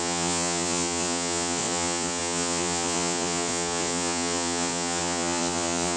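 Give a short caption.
River water pouring over a low dam crest and churning in the white water below: a steady, even rushing.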